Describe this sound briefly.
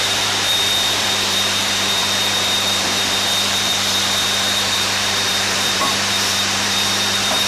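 Loud, steady industrial roar of a smelting furnace in operation while molten metal is tapped from it, with a constant low hum and a thin high whine running under it.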